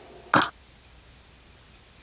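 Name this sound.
click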